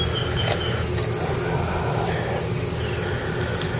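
Steady, high-pitched chorus of insects chirping in the background, with a few faint clicks of handling.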